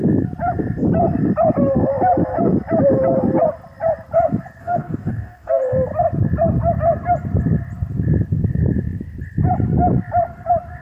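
A pack of beagles baying on a rabbit's trail, in quick runs of short repeated notes that break off for a moment about three and a half seconds in and pick up again. A loud low rumble comes and goes underneath.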